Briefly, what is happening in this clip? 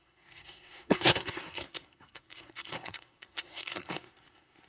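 Sneakered feet stomping and treading on other sneakers lying on a carpet: a few scuffs and stomps.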